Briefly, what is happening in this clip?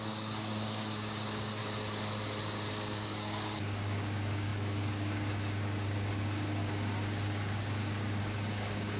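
Single-engine light aircraft's piston engine and propeller droning steadily in cruise, heard inside the cabin.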